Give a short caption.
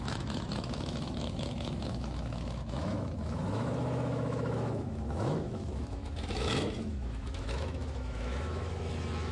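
Modified burnout car engines running loudly.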